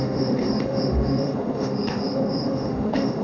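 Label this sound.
chirping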